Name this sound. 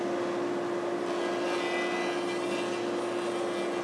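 jointer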